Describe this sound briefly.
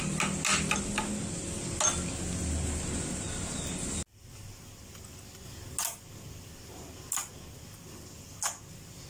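A metal spoon stirring slime mixture in a glass bowl, clicking and scraping against the glass in quick irregular runs.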